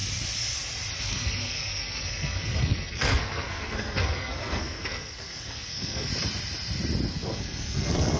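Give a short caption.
Strong wind in a snow squall blowing over the microphone.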